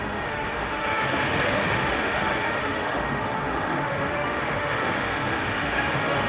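Steady, unbroken rushing noise with a low rumble underneath, with no distinct events.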